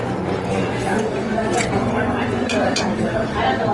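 Indistinct background chatter of people talking in a busy restaurant, with a few light clicks scattered through it.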